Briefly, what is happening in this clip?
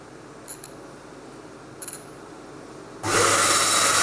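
Loud, even noise played over the hall's PA system as a test during a sound check.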